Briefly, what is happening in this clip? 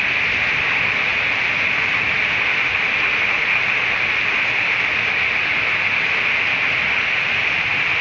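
Rain falling steadily during a thunderstorm, an even hiss with no break.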